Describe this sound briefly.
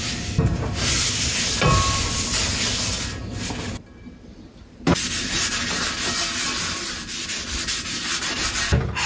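Kitchen paper towel rubbing oil over a hand-forged carbon steel skillet to season it: a steady scrubbing hiss, broken by a few sharp knocks and a short pause.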